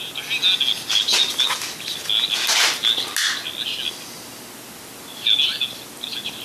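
Small birds chirping steadily in the background, over workbench handling noises: a couple of short rustles and one sharp click about three and a half seconds in, as a hand tool is worked on a wire's spade connector.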